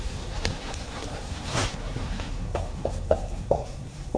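Whiteboard being wiped clean in soft swipes, then a marker pen writing on the whiteboard in short separate strokes from about two and a half seconds in.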